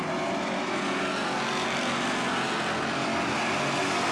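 A pack of short-track stock cars racing past with their engines running together in one loud, steady sound that swells slightly near the end.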